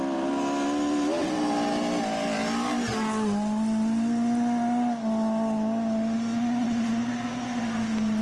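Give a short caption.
Ford Sierra RS500 Cosworth rally car's turbocharged four-cylinder Cosworth engine at full throttle through corners, revving high for long stretches with a few short lifts and gear changes.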